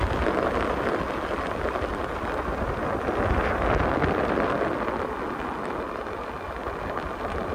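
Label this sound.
wind noise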